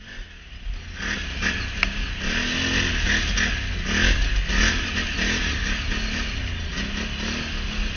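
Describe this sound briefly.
Can-Am Renegade XMR 1000 ATV's V-twin engine running under way, its pitch rising and falling again and again as the throttle is worked.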